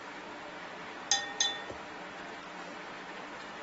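A metal spoon clinks twice against the side of a water glass, about one and a half seconds in, the glass ringing briefly after each clink.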